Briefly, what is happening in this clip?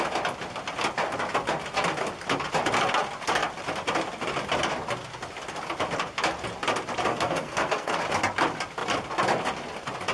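Rain pattering on a tin roof: a dense, irregular stream of drops striking the metal, steady throughout.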